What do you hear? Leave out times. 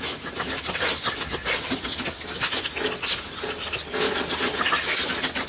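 A caged dog mouthing and biting at a hair clipper pushed through the bars: irregular scratchy clicking and rattling.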